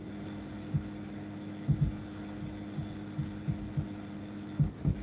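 Steady low hum with irregular dull low thumps, about nine of them, the loudest about two seconds in and again near the end.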